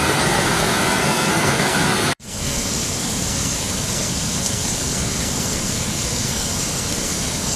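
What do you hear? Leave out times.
Rushing water of waterfalls cascading over rock, a steady dense hiss in several spliced takes.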